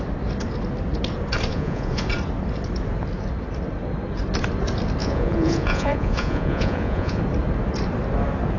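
Poker chips clicking and clattering irregularly at the table, over a low murmur of voices in the room.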